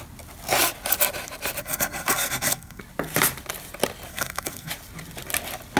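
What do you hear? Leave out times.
A small cardboard box being handled and turned over by hand: scattered scrapes and rustles of cardboard.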